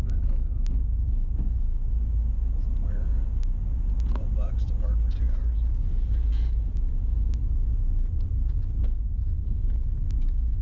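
Steady low rumble of a car heard from inside its cabin as it moves slowly in traffic, with faint voices talking about halfway through.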